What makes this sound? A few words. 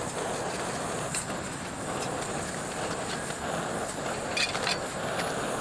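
soup packet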